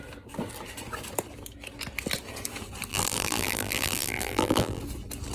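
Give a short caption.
Plastic wrapper crinkling and tearing as it is worked open by hand to get at a hockey trading card, with a few sharp snaps.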